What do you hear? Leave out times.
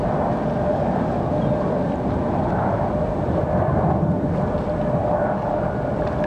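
Jet airliner on final approach, a steady engine drone with a constant whine running through it, under heavy wind rumble on the microphone.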